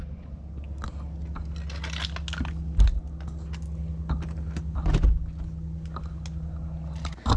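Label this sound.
power tool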